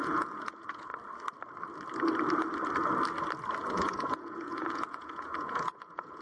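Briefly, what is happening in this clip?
Muffled underwater sound picked up by a submerged camera.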